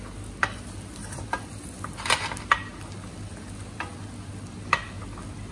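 Garlic and red chilli flakes sautéing in butter in a pan, sizzling quietly, while a utensil stirs them and knocks and scrapes against the pan about six times at irregular intervals.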